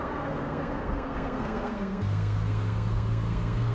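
Motorcycle engine running on the move over wind and road noise. Its note falls steadily for about two seconds, then changes abruptly to a steady, louder low drone.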